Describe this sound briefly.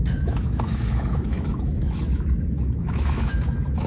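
Small sailboat under way in light wind: a steady low rumble of wind and water with scattered clicks and a couple of brief squeaks from the rigging and deck fittings.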